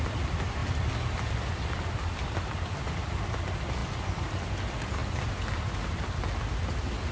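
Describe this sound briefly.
Steady rain pattering on leaves and ground, many small drop ticks over an even hiss, with a low rumble underneath.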